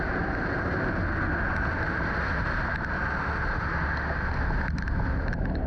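Floodwater rushing steadily along the curb and pouring into a street drain inlet, with a sharp click about four and a half seconds in.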